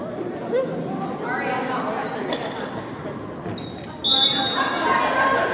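Voices of players and spectators talking and calling out in a reverberant school gymnasium during a volleyball match. Two short, high, steady tones sound about two and four seconds in, and the voices get louder from about four seconds in.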